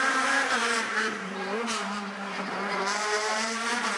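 Rally car engine held at high revs through a corner, its note wavering slightly up and down, with tyre noise underneath; it cuts off abruptly near the end.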